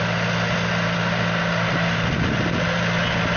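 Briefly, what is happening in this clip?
Construction machinery engine running steadily at a low, even hum.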